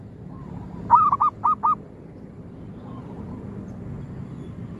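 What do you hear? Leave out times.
Zebra dove (perkutut) in a wire cage cooing.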